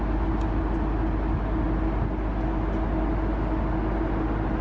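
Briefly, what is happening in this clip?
Steady hum and rumble on the open deck of a large car ferry: the ship's machinery drones with one steady mid-pitched tone, under a constant low rumble of wind on the microphone.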